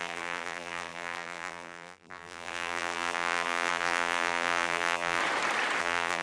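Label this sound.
applause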